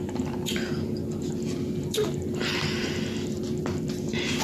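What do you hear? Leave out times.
Sauce squirted from a plastic squeeze bottle onto a sandwich.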